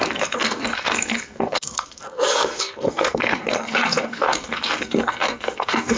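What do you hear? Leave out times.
Close-miked wet chewing and mouth smacking of short pasta in a thick cream sauce: many quick, sticky clicks in a steady run, broken by a few short pauses between bites.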